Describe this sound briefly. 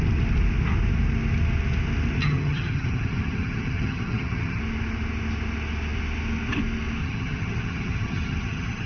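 Amphibious excavator's diesel engine running with a steady drone while its pontoon tracks crawl over a concrete bank, with occasional clanks and knocks from the track cleats.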